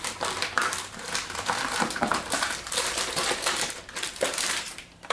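Metallic anti-static bag crinkling and cardboard rustling as a motherboard is lifted out of its box: a dense crackle that dies down near the end.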